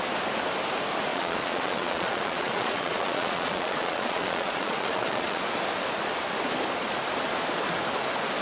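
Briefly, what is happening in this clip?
Shallow river flowing steadily over a stony bed, a constant even rush of water.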